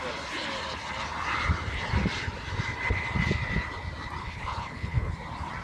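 Radio-controlled model HondaJet jet flying past at a distance, a steady high whine over a hiss. Irregular low thumps of wind on the microphone come through, the strongest about two and a half seconds in.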